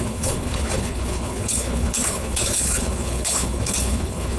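A perforated steel ladle scraping and stirring raw basmati rice with cumin seeds in a stainless steel pressure cooker, about eight scrapes at uneven intervals over a steady sizzle: the rice is being sautéed in the fat before the water goes in.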